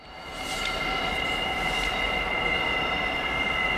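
A JR Freight EF510 electric locomotive hauling an unpowered EF64 slowly through the station yard: a steady low rumble under several steady high-pitched tones, with faint clicks about one and two seconds in. The sound fades in over the first half second.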